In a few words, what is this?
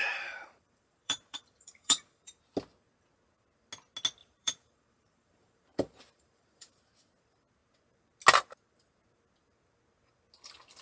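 toy motor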